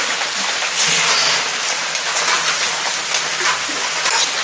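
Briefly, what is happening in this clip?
Steady hiss of rain falling, with a metal spoon clinking and scraping against an iron wok and a steel plate as curry is served onto rice.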